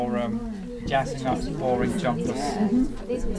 This is the sound of the wonderful Tom van Deijnen AKA Tom of Holland introducing his darning masterclass during Shetland Wool Week 2013. Tom is an exceedingly talented mender of clothes as well as a superb knitter. Meticulous in detail and creative with his ideas, his philosophy on mending clothes is both imaginative and practical. I love this introduction at the start of his class, where you can clearly hear how impressed everyone in attendance is to see Tom's wonderful examples of mended and hand-knitted clothes, and you can also hear some of the busyness and atmosphere in the Jamieson & Smith wool shop during Wool Week - the frequency of the chimes on the door jangling every few seconds signify the huge numbers of folk coming in and out to buy yarn! Listen out for "oohs" and "aahs" as Tom produces his textiles for people to see.